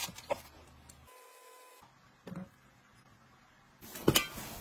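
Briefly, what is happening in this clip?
A cleaver blade knocking and scraping on a taped cardboard box as it is cut open.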